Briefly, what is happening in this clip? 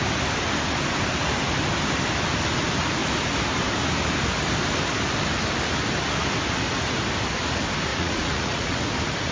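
Waterfall and river, a steady rush of falling water.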